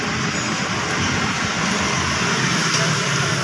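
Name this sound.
vehicle engine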